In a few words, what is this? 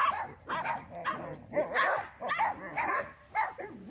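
puppy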